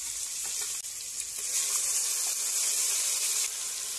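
Onions, tomato and spices sizzling in hot oil in an aluminium pressure cooker, stirred with a metal spatula, with the ground masala paste going in. The steady sizzle grows louder about two seconds in.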